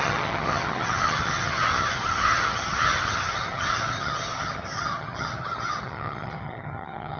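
A flock of American crows roosting in a bare tree, cawing over one another in a chorus of many short, overlapping calls that thins out near the end.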